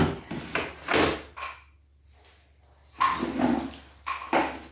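Plastic embroidery unit knocking and clicking as it is slid and seated onto the embroidery machine's bed, with the loudest knock about a second in and more rattling knocks near the end. A low steady hum runs underneath.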